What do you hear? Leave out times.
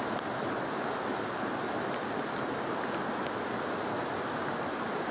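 Rain-swollen mountain river rushing steadily.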